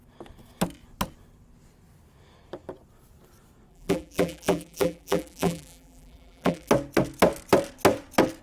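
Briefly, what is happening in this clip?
A hammer striking a plastic above-ground pool step unit while it is being assembled.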